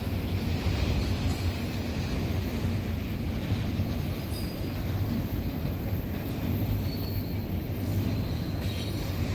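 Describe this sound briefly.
Double-stack intermodal freight train's container well cars rolling past, a steady rumble of steel wheels on rail with brief high wheel squeals several times.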